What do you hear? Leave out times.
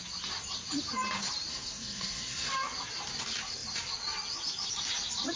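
Cucumber leaves and vines rustling, with scattered small snaps and clicks, as cucumbers are picked from a bamboo trellis. A steady, high, slightly pulsing insect buzz runs underneath, with a few short chirps.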